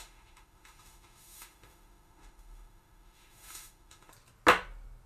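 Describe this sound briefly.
Soft rustling of a trading card and plastic being handled.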